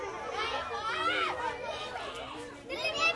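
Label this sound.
children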